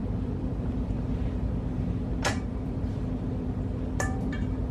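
Two sharp knocks of hard kitchenware, about two seconds apart, the second with a short ring, over a steady low hum.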